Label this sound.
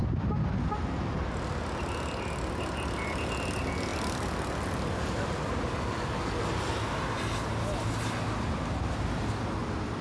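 traffic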